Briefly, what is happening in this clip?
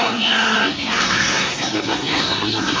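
Children's voices chattering and calling out, high-pitched with pitch sliding up and down, over lower adult speech.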